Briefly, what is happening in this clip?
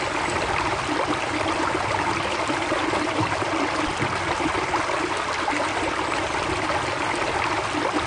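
Steady rushing of running water, a waterfall ambience.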